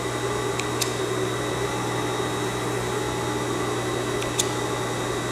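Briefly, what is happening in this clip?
Steady hum of an industrial sewing machine's motor running while the machine is not stitching, with several sharp snips of small scissors cutting threads.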